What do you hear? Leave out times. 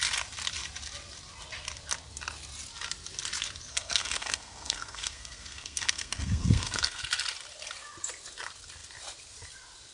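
A foil-lined plastic packet of dry instant noodles crinkling and rustling in a monkey's hands, with crunching as the dry noodles are bitten, in irregular bursts.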